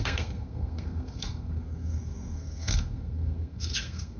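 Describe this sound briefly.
A scatter of short, sharp clicks and taps as a small instant-photo print is handled and lifted off a table, over a steady low hum.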